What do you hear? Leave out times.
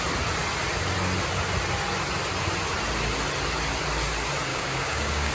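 Heavy rain falling steadily, a dense even hiss, with uneven low rumbles of wind on the microphone.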